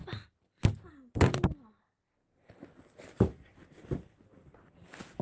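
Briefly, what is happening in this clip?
Padded boxing gloves being knocked together: a run of dull thumps and knocks, several in a row.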